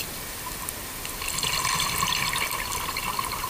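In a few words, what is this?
scuba regulator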